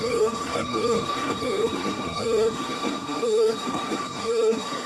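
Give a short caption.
Canon MP470 inkjet all-in-one printer running a copy job.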